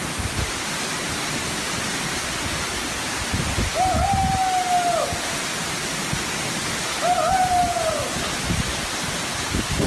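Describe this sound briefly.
Waterfall plunging into a pool: a steady, even rush of falling water, with irregular low thumps of wind buffeting the microphone.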